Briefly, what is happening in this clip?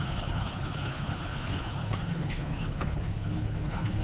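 Tractor running steadily at low field speed, pulling a gas-fired flame weeder whose burners add a constant hissing roar.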